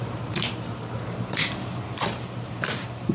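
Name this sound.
slime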